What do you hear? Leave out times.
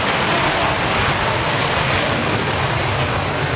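Twin jet engines of a Chengdu J-20 stealth fighter running at high power through a takeoff: loud, steady jet noise.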